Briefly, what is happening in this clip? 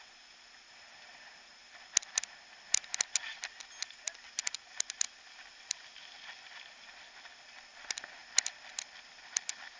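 Mountain bike rattling over rough ground, heard from the rider's mount.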